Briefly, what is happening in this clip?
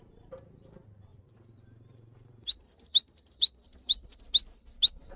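A cinereous tit (gelatik batu) singing.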